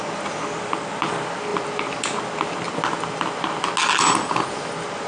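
Small metal clicks and clinks from a model four-stroke engine and hand tools being handled and set down during disassembly, with a louder clatter about four seconds in.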